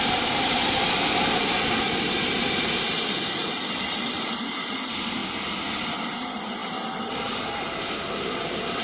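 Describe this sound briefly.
Eurocopter AS350 B2 Esquilo helicopter's turboshaft engine and rotor running on the ground before takeoff, a steady turbine noise with a high whine that climbs slowly in pitch throughout.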